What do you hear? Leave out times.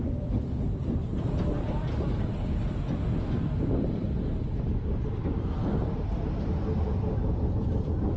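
SBF VISA spinning coaster car running along its steel track as it climbs towards the first drop, a steady low rumble heard from on board.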